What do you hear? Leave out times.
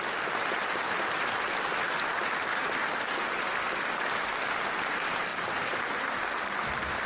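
Audience applauding in a concert hall.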